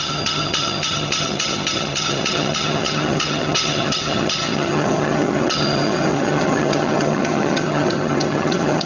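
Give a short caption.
Blacksmith's hammer striking a hot steel bar on an anvil in a fast, steady rhythm, each blow ringing off the anvil.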